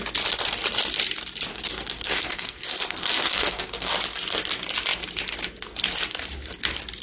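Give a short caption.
A Cadbury Picnic chocolate bar's plastic wrapper being torn open and crinkled by hand.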